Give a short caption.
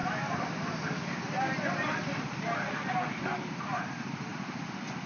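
Indistinct chatter of several people over a steady low engine rumble.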